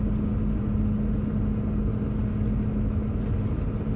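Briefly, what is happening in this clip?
Kenworth W990 tractor's diesel engine and road noise heard from inside the cab while it cruises at town speed: a steady low rumble and hum.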